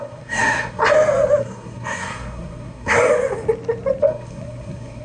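A man gasps and lets out pained, breathy cries several times over about four seconds, the reaction to a hot-wax strip being ripped from his leg hair.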